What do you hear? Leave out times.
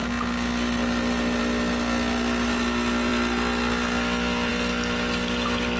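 Breville Bambino's vibratory pump humming steadily while pulling an espresso shot through a pressurized portafilter.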